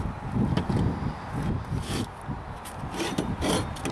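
Scrapes and knocks of a small wheel hub and tire being handled and set down on a plastic worktable, a few short rubbing strokes around the middle and again near the end, over a steady low rumble.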